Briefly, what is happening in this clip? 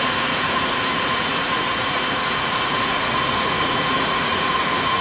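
CNC router spindle running steadily with a high whine as a 1/32-inch flat end mill carves a maple block.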